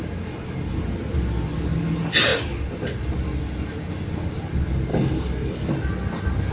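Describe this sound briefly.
Low engine and road rumble heard inside a moving vehicle's cabin, with a few sharp knocks.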